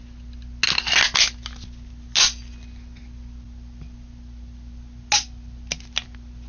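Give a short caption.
Springfield Armory 1911 Lightweight Operator pistol being worked with snap caps.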